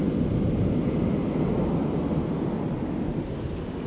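Steady rumble of wind buffeting the microphone, with ocean surf washing behind it.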